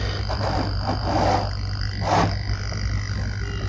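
Small servos of a solar tracker's pan-tilt mount making a few short, faint buzzes as the tracker is switched on and starts adjusting, the loudest a little past halfway, over a low steady hum.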